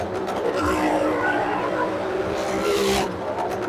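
Motorcycle engine running hard as it circles the wooden wall of a well-of-death drum, with a loud swell about three seconds in as it passes close.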